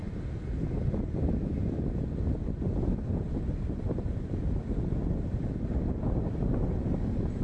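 Wind buffeting the microphone: a loud, steady low rumble that flutters constantly, with no separate bangs standing out.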